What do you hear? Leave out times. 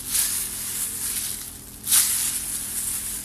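Thin plastic disposable glove crinkling and rustling in irregular bursts as a gloved hand squeezes portions of raw çiğ köfte paste.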